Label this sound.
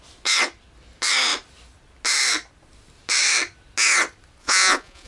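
crow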